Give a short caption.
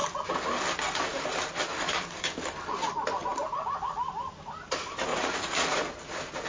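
Popcorn bag rustling and crinkling as a hand dips in, with popcorn being munched, in a run of short, sharp crackles.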